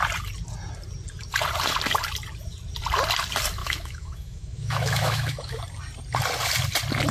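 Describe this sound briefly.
Water sloshing and splashing in short, irregular bursts over a low steady hum.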